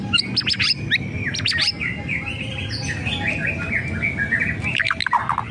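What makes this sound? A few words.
shama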